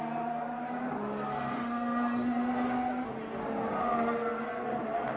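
Formula 1 cars' 1.6-litre V6 turbo-hybrid engines running on the circuit. Several engine notes at different pitches overlap, some holding steady and others rising and falling.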